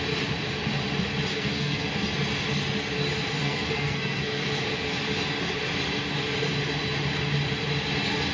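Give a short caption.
Freight train cars rolling steadily past a grade crossing, a continuous rumble of steel wheels on the rails.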